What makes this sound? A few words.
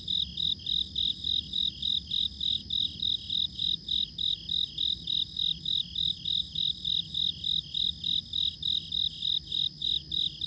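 cricket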